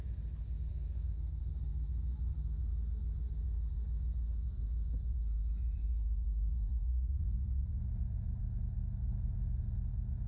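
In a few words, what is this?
car engine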